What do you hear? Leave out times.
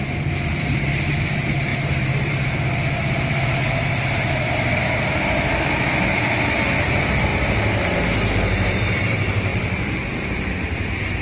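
Freight train's covered hoppers and tank cars rolling past close by: a steady rumble of steel wheels on rail with a high wheel squeal throughout.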